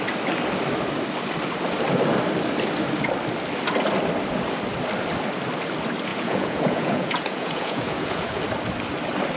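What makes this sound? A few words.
sea waves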